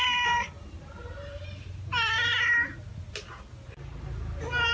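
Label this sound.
cat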